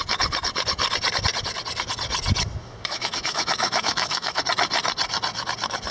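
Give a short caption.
A rock used as a sanding block rubbed quickly back and forth over a carved cedar spatula, a dry scraping rasp that smooths the wood.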